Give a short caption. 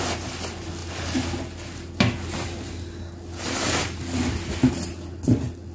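Bubble wrap and plastic packaging rustling and crinkling as a wire oven rack is handled in its box.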